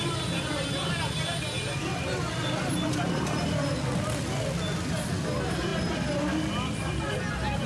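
Many people talking at once over a steady low rumble of street noise.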